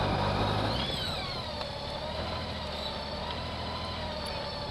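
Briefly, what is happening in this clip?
Honda Gold Wing motorcycle engine running quietly at low speed as the bike rolls slowly, a low steady hum.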